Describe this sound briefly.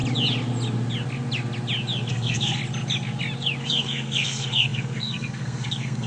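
A flock of purple martins calling overhead: a dense, continuous chatter of short, falling chirps.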